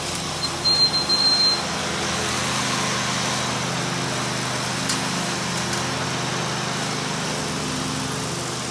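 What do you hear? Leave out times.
Riding lawn mower's engine running steadily under load as it cuts grass, its sound holding even throughout.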